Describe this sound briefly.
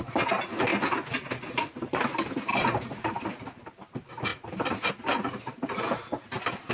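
A wooden drying-rack piece being fed onto and pushed along its wooden dowels: irregular wood-on-wood rubbing, scraping and clacking. The piece is a tight fit on the dowels.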